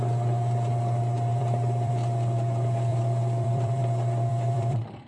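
Washing machine wash motor giving a loud, steady low hum with a fainter higher tone above it, cutting off about four and a half seconds in. It is the humming ('umuugong') fault, which a bad capacitor, worn bushing or grounded motor can cause.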